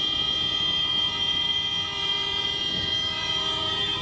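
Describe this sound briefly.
Several vehicle horns held down together in long, steady overlapping blasts.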